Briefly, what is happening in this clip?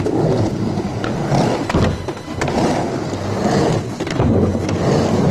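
Skateboards rolling on concrete, with the clack and knock of boards popping and landing, and voices in the background.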